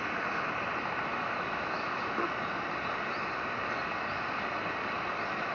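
Steady background noise with faint, short, high chirps about once a second and a single click about two and a half seconds in.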